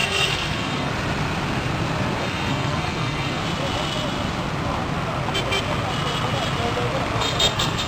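Steady street traffic noise from passing motorbikes and cars, with people's voices mixed in and a few short high tones near the middle and end.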